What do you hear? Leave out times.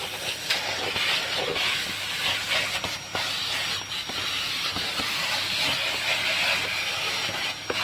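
Vacuum cleaner running.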